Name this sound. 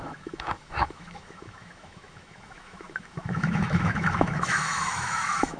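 scuba regulator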